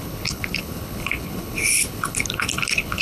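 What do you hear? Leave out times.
A cat chewing raw meat off a skewer, with irregular wet smacks and crunchy bites, many times over.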